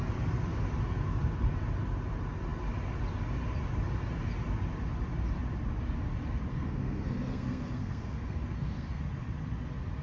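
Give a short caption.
Car driving through city streets: steady road and engine noise.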